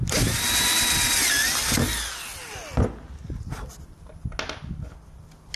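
Cordless drill boring a 1/4-inch bit through molded Kydex sheet. It runs for about two seconds with its pitch dipping once as the bit bites, then winds down. A sharp knock comes about two and a half seconds in, followed by a few small clicks.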